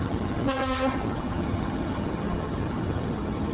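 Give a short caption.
Loaded Hino 500 diesel truck labouring up a hill towards the listener, its engine note growing louder.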